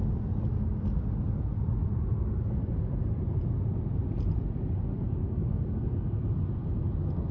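Steady road noise of a car driving across a steel truss bridge, heard from inside the cabin: an even low rumble of tyres and engine.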